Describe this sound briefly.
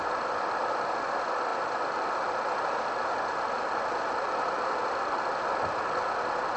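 Steady engine and road noise heard inside a vehicle's cab while it creeps along in slow traffic.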